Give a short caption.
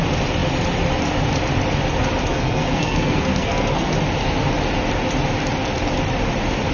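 Noodles being stir-fried: a steady sizzling hiss with dense rapid clicking and clatter of metal cooking tools, over a steady hum.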